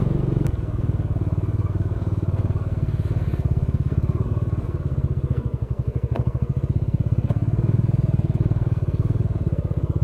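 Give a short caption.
Motorcycle engine pulling at low revs up a steep rough gravel track, its firing pulses steady.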